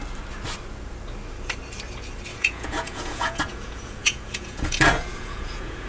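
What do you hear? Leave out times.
Stainless-steel folding leg assembly of a Uniflame Fire Grill Solo fire stand being opened out by hand: scattered metal clinks and clacks as the legs swing and lock.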